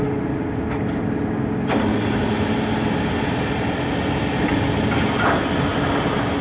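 Borewell drilling rig's engine and machinery running steadily with a constant drone and hum, its note shifting slightly about one and a half seconds in.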